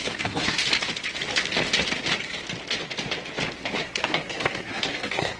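Hooves of several galloping horses on a dry dirt trail: a dense, steady clatter of hoofbeats.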